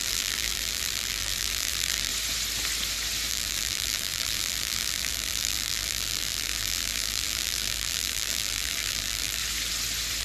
Sound effects > Objects / House appliances
FOODCook-CU Fried Chicken Legs, Batter, Sizzling, Bubbling, Looped Nicholas Judy TDC
Fried chicken legs being cooked. Looped.